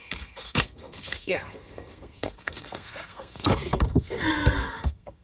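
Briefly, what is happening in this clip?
Paper and card being handled: album inserts and photo cards rustling, sliding and clicking against each other in the hands.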